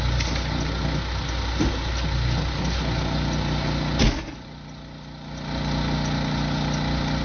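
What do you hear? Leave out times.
Semi truck's diesel engine idling steadily, heard from inside the cab.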